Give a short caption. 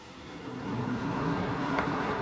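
Car engines running and driving.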